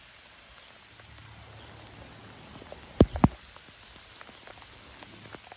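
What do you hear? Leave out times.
Steady rain falling, an even hiss with scattered sharp taps of drops close by.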